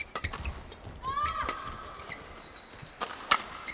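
Badminton rally: rackets strike the shuttlecock with sharp cracks at irregular intervals. About a second in there is a short rising shout of "ah!", held for about a second. A hard hit near the end is the loudest sound.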